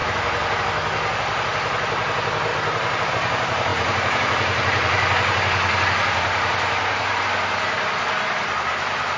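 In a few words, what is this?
motorcycle engine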